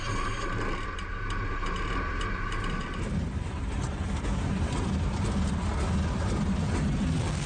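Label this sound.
car engine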